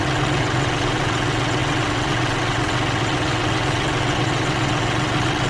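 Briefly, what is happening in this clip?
John Deere utility tractor's diesel engine idling steadily while parked, a constant even hum.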